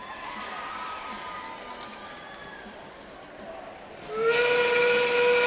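The FIRST Robotics Competition field's train-whistle sound comes on suddenly about four seconds in and is held steady to the end, marking the start of the endgame with 30 seconds left in the match. Before it there is only faint arena background.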